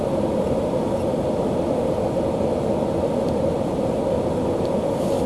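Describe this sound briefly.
Steady, even low hum inside a parked car's cabin, with no change in level.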